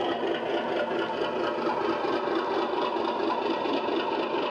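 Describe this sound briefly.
Recorded diesel engine sounds from LokSound 5 DCC sound decoders, played through small EM2 speakers in OO gauge model trains.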